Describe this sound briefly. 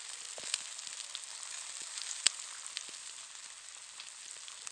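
Sausages, bacon and halved tomatoes frying in a large steel pan over a wood fire: a steady hissing sizzle.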